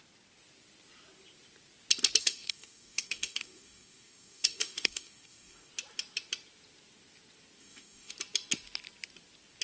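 Hand-operated stump-pulling rig clicking in short bursts of rapid, evenly spaced clicks, like a ratchet and pawl, as the chain on a tree stump is tensioned stroke by stroke.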